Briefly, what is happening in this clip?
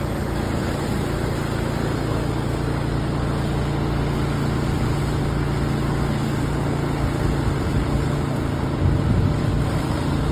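Pressure washer running steadily under load, with the hiss of a 19-inch rotary surface cleaner spraying concrete.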